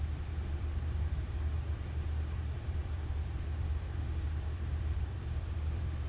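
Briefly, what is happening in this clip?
Steady low hum of an HVAC unit running close by, unbroken throughout.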